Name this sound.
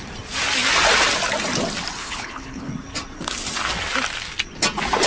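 water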